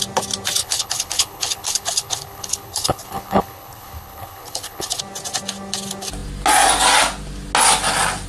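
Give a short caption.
Kitchen knife chopping raw chicken breast on a plastic cutting board: a fast, irregular run of light taps.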